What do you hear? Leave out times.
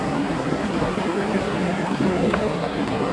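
Small surf washing onto a sandy beach: a steady rushing wash of waves, with some wind on the microphone.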